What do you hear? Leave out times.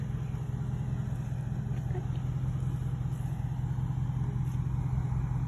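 Dodge Ram pickup's Hemi V8 running at a low, steady crawl through soft sand, growing gradually louder as the truck comes closer.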